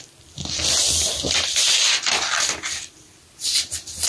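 Soft rustling and handling noise with a few light knocks, broken by a brief silence past the middle.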